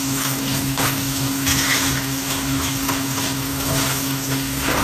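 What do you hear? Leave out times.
Pork frying with a sizzle in a metal wok while a metal ladle stirs and scrapes it, with irregular clinks of the ladle against the pan over a steady low hum.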